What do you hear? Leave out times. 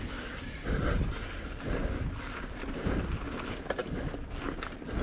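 Mountain bike riding over a dirt trail: tyres rolling and the bike rattling over bumps, with scattered clicks and knocks. Wind buffets the microphone in irregular low gusts.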